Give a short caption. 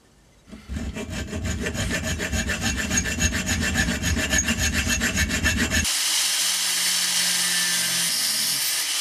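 Angle grinder grinding a small steel knife part clamped in a bench vise: a loud steady grind with a high whine.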